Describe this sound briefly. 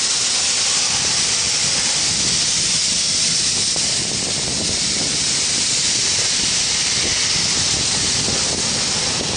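City street traffic heard from a moving bicycle: motor vehicle engines running and idling around it, with wind rushing over the microphone in the first part.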